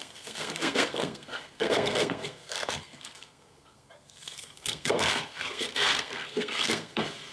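Knife cutting through a head of napa cabbage on a wooden cutting board: repeated crisp crunching cuts with knocks of the blade on the board. The cutting pauses for about a second midway and then resumes.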